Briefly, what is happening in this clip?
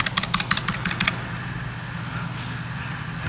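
Typing on a computer keyboard.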